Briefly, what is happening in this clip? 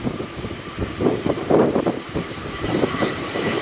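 Gulfstream G650's twin turbofans spooling up for the takeoff roll.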